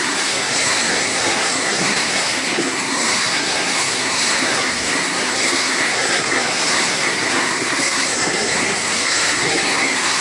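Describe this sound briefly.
OPTIMA-1700DS automatic flatbed die cutting machine running in production, a loud, steady mechanical noise with a faint regular beat.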